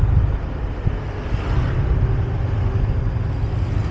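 Yamaha scooter riding along a street, its engine running under a steady low rumble of wind buffeting the microphone.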